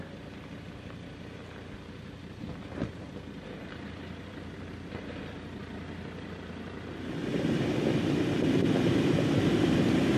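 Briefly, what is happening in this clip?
A four-wheel drive coming along a rocky dirt track.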